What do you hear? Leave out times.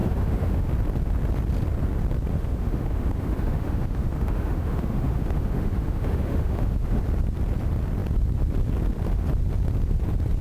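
Steady wind buffeting the microphone of an engineless billy kart coasting downhill, mixed with the rumble of its small tyres on tarmac.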